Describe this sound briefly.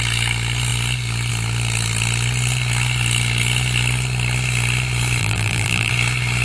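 Kubota L3608 tractor's three-cylinder diesel engine running steadily under load while pulling a disc harrow.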